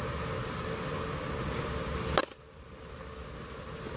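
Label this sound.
catcher's mitt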